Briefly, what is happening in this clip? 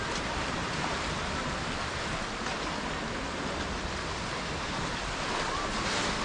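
Sea surf washing against the rocks below the cliff path, a steady wash mixed with some wind.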